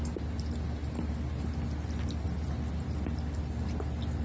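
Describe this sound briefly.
Water dripping and small taps from a magpie in a plastic-tub birdbath: a few sharp clicks.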